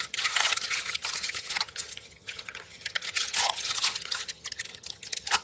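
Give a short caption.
Packaging of a small camera box being handled and unpacked by hand: irregular rustling with scattered sharp clicks and taps.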